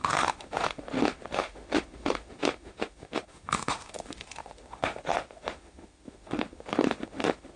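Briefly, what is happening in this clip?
Crunchy chewing of a bite of chalk bar in the mouth.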